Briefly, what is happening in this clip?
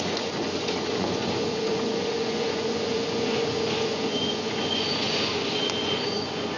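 Budapest tram's traction motors whining, with wheel and track rumble.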